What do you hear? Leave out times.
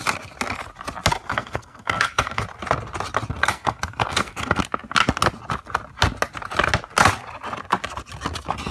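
Hands opening a vinyl figure's cardboard box and plastic blister packaging.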